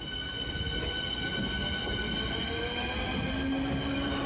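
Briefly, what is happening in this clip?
Electric multiple unit pulling away from the platform. Its traction motors give a whine that rises steadily in pitch as the train speeds up.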